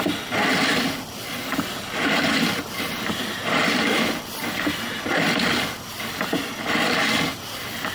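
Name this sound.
sewer camera cable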